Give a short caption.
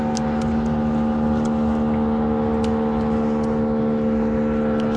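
Boat engine running steadily at a constant speed, with a few faint light ticks over it.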